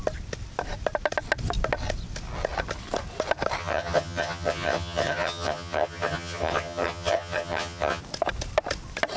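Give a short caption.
A kitchen knife chopping rapidly on a bamboo cutting board, mincing garlic.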